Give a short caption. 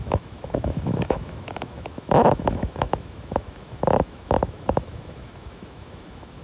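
A sleeping domestic cat purring close to the microphone.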